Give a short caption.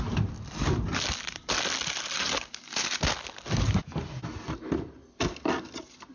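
Household objects clattering and rustling as someone rummages through a drawer, searching for a cable: an irregular run of knocks and scrapes.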